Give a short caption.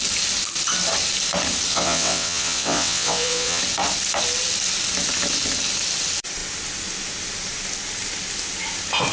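Chopped onions frying in hot oil in a pan, a steady sizzle, with a metal spatula scraping and tapping the pan as they are stirred.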